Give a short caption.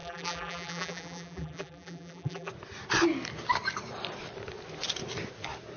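A small dog breathing noisily through its nose at close range, in a few short bursts.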